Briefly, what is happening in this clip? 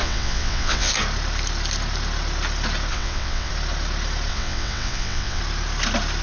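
MTZ 552E tractor's diesel engine running steadily, driving the Posch HydroCombi 22 log splitter.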